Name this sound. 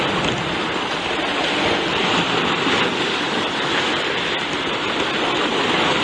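surf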